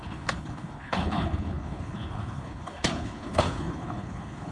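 Skateboard wheels rolling over a skatepark ramp, the rolling growing louder about a second in, with a few sharp clacks of the board.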